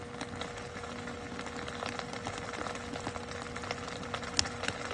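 Steady background hum, one unbroken tone over a faint even hiss, with a few light ticks.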